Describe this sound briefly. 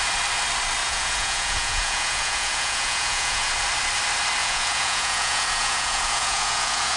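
Supercharged 3.8-litre V6 of a 1989 Ford Thunderbird Super Coupe idling steadily just after being started, heard close up over the open engine bay.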